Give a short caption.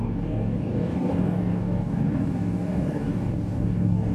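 A car ferry's engines droning steadily, a low hum that pulses slightly, with a steady rushing noise of wind and water over it.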